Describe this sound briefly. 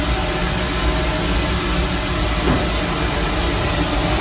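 Steam hissing over a steady low rumble inside the cab of a Vulcan Iron Works steam locomotive as the throttle is pulled open and it gets under way.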